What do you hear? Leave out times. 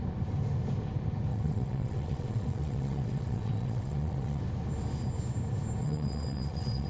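Cummins ISL9 inline-six diesel of a NABI 40-SFW transit bus running steadily, heard from inside the bus as an even low drone.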